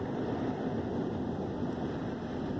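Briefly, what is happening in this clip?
Car wash air-dryer blowers running, a steady rush of air over the car, heard from inside the cabin.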